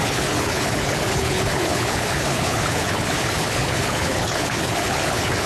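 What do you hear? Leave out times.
Water from a row of spray pipes streaming and splashing steadily into a live seafood display tank.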